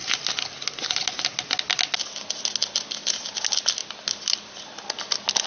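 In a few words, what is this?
plastic packet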